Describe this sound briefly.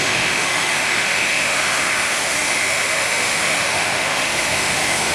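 Boeing 777 twin-engine jet airliner taxiing and turning onto the runway, its jet engines running at low taxi power as a steady whine and rush.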